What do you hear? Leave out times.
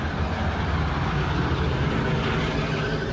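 A city bus's engine running as it passes close by on the street.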